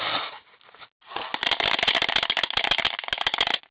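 A large many-sided plastic die rattling rapidly inside a clear plastic cup as it is shaken to roll it: a brief shake first, then about two and a half seconds of dense, fast clattering, ending in a single sharp knock.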